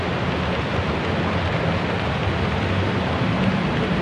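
Steady hiss of light rain falling on the pond and the grassy bank.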